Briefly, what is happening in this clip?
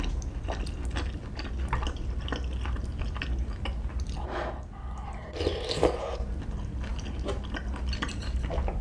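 Close-miked eating of curry ramyeon: noodles slurped in three long pulls spread through, with steady chewing and chopsticks and a spoon clicking against the bowl in between.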